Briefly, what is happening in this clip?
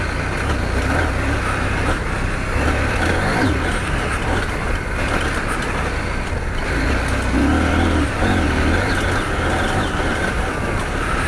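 CF Moto 800MT Touring's 799 cc parallel-twin engine running steadily under way off-road, mixed with tyre noise on a loose gravel track and wind rush.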